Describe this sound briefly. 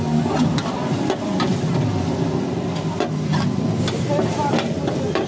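A metal spatula scraping and clacking on a large flat metal pan as egg noodles and vegetables are stir-fried, with irregular sharp clacks over a steady sizzle of frying.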